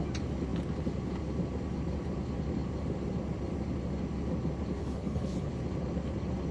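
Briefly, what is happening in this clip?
Caterpillar C13 ACERT diesel engine of a 2009 NABI 416.15 (40-SFW) transit bus running steadily, heard from the floor at the back of the bus.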